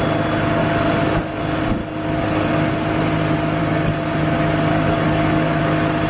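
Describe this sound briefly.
Small motorboat's engine running steadily at an even pitch as the boat cruises, with wind and water noise over the microphone.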